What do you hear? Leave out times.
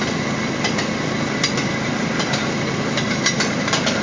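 Railroad speeder running along the track: its small engine's steady drone, with sharp clicks from the wheels over rail joints at irregular intervals.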